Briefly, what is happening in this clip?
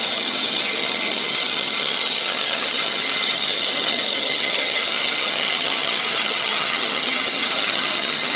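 Loud, steady industrial machinery noise.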